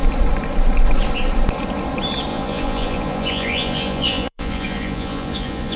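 Small birds chirping, short calls and quick rising notes repeated throughout. A loud low rumble underneath stops about a second in, and the sound cuts out for an instant about four seconds in.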